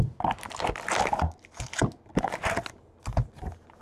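Wrapped trading-card packs crinkling and rustling as a hand pulls them out of the box and handles them, in a string of irregular rustles and short crackles.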